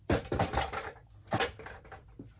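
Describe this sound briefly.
Things being handled and put away.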